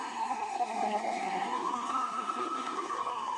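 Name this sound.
siren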